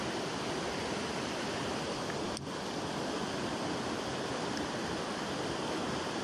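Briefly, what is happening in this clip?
Mountain stream running high after days of rain, a steady rush of water over stones and riffles. A few short clicks are heard over it.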